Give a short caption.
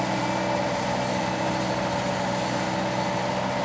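Bobcat T190 compact track loader's diesel engine running steadily as it drags a heavy engine skid across the ground.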